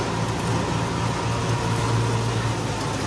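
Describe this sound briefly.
Trabant 601's two-stroke, two-cylinder engine heard from inside the car as it pulls away and accelerates.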